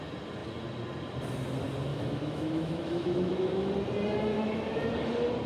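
London Underground Piccadilly line 1973 Tube Stock train pulling out of the platform and accelerating away. Its traction motors whine over the rumble of the wheels, and the whine rises steadily in pitch as it gathers speed.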